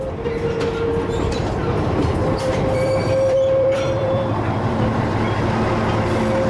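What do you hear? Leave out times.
Railway wagons' steel wheels squealing on a curve as a slow train rolls past, with high squeal tones that come and go and the clatter of wheels over the track.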